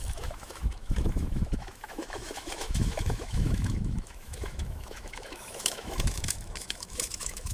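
A hooked fish splashing and thrashing at the water's surface as it is reeled in to the rocky bank, in short irregular splashes.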